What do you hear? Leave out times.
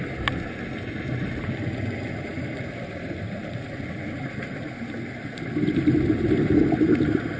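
Muffled underwater ambient noise picked up through a diving camera's waterproof housing.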